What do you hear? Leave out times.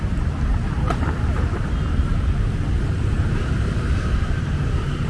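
City street ambience: a steady rumble of passing traffic.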